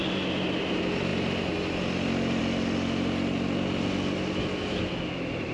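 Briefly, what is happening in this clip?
Motorcycle engine, a Husqvarna Svartpilen 401 single, pulling along a mountain road. Its note steps through several gear changes.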